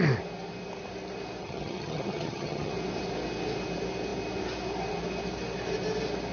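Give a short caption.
Steady hum of machinery with a couple of steady low tones.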